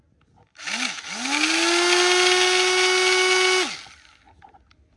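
Makita 6305A 850 W corded electric drill blipped on briefly, then run up with a rising whine to full speed and held steady for about two and a half seconds. Its electric brake stops it sharply. The seller says its bearings are a little noisy.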